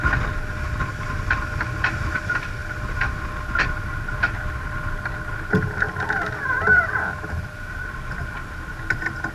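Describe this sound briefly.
Sailboat under way: water rushing along the hull and wind on the microphone in a steady rumbling hiss.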